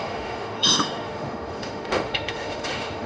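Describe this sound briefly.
Scattered metal clanks and clinks of tools and suspension parts being handled.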